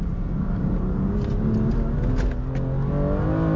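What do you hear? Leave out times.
BMW M2 Competition's twin-turbo 3.0-litre inline-six accelerating, heard from inside the cabin.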